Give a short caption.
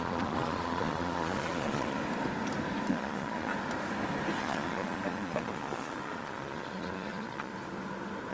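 Car cabin noise while driving slowly: steady engine hum and tyre noise, the engine note shifting a little.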